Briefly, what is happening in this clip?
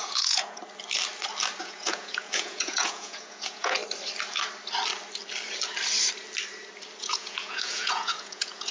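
Close-miked chewing of spicy pork cartilage (odolbyeo), with irregular crisp crunches as the cartilage is bitten through.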